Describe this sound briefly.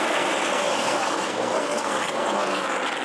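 A pack of NASCAR trucks racing past at full throttle, many V8 engines running at once. Their overlapping tones drop in pitch as they go by.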